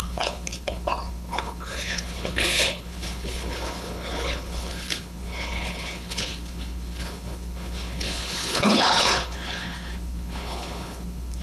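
A person burps loudly once, about nine seconds in, after a few soft clicks and rustles from handling food. A steady low electrical hum runs underneath.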